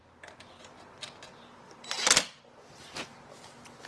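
Light clicks and handling of a hand tool at the motorcycle's horn wiring, with one brief, sharp noisy burst about two seconds in.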